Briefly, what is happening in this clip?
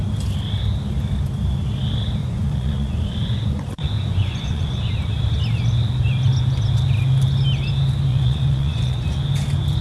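Outdoor spring ambience: a steady low rumble runs under a continuous, faint, high-pitched chorus of short repeated chirps.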